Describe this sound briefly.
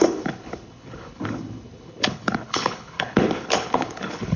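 Hands poking, squeezing and lifting clear, soapy water slime activated with baking soda and salt. It makes irregular wet clicks and squelches, with a few sharper pops and short quiet gaps between them.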